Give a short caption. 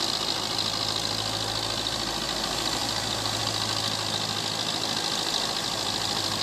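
Belarus 510 tractor's diesel engine running steadily under load while driving a threshing machine, mixed with the machine's steady high-pitched whir.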